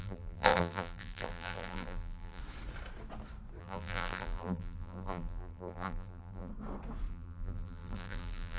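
Scattered light rubbing, clicks and knocks of a plastic squeegee being worked over paint protection film on a car bumper's edge, with one sharp knock near the start.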